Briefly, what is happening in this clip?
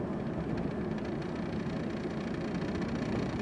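Steady running noise heard from inside a passenger carriage of an electric train: an even rumble of wheels and motors.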